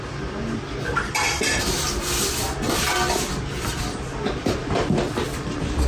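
Aluminium steamer tray and ladle clattering and clinking as they are handled, in scattered knocks with the loudest about one and a half seconds in.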